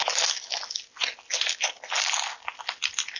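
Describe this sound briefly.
Fluffy slime mixed with small foam beads being squeezed, stretched and kneaded by hand.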